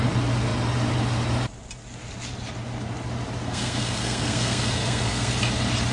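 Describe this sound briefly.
Butter sizzling in a frying pan over a steady low hum.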